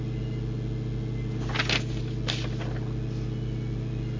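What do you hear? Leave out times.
Steady low electrical hum, with short rustles of paper as manual pages are turned.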